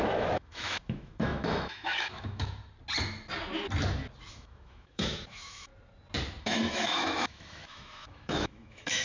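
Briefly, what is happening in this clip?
Freestyle scooter being assembled by hand: a quick, irregular string of short knocks, clanks, scrapes and rubs from metal parts and hand tools, with brief gaps between them.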